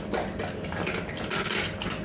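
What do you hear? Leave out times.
Pit bull eating raw chicken and vegetables from a stainless steel bowl: wet chewing, smacking and licking.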